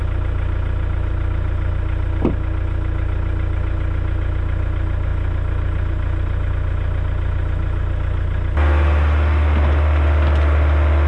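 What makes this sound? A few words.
excavator engine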